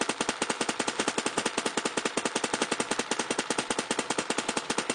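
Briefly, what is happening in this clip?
Dye NT paintball marker firing on compressed air. A few separate shots come first.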